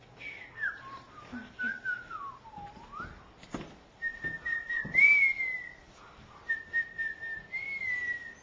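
Puppy whining: three long, thin, high whines, the first sliding down in pitch and back up, the later two held steadier with a slight rise.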